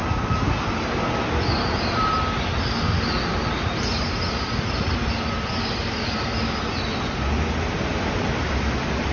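Staten Island Railway R44 subway train rolling slowly through the yard: a steady low rumble, with a faint wavering high squeal through the middle. Short high beeps repeat about once a second.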